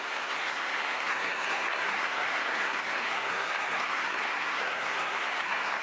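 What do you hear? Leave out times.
Audience applauding.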